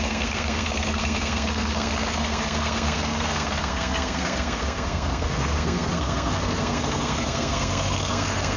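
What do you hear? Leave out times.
Classic Volkswagen Beetles' air-cooled flat-four engines running as the cars drive past at low speed.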